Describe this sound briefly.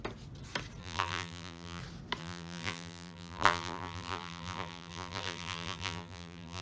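Wrapping paper rustling and crackling as it is folded and creased by hand around a gift box, with sharp crisp crackles among the rubbing.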